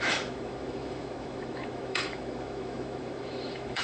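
Two sharp kisses smacked on a baby's cheek, about two seconds apart, over a faint steady room hum.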